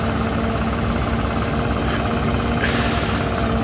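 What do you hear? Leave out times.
Tractor engine running steadily.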